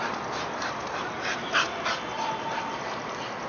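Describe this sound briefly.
Dog panting as it jumps and plays.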